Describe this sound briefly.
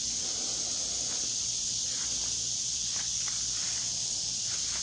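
Steady high-pitched chorus of insects, unbroken throughout, with a few faint ticks from footsteps through the grass.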